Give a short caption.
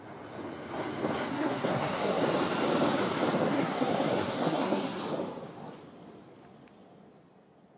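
Two 681/683-series limited express electric trains pass at speed, one after the other.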